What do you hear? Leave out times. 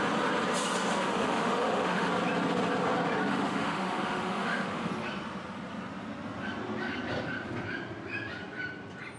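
Automated side-loader garbage truck pulling away from the curb.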